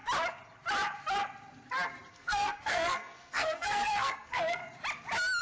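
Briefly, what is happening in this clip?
A pack of beagles baying while running a hare.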